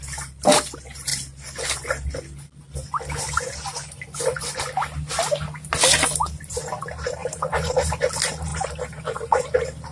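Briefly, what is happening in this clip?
A knife cutting into a skinned animal carcass on a plastic basket, with scattered sharp clicks and scrapes from the blade and hands.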